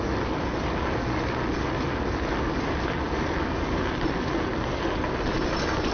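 Steady outdoor background noise, even and without speech, with a few faint clicks about five and a half seconds in.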